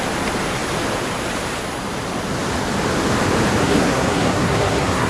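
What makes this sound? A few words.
ocean waves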